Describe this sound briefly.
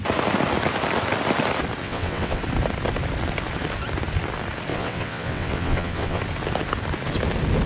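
Heavy rain falling steadily.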